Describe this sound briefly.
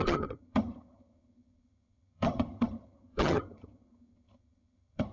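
Shotgun shots fired at flying teal.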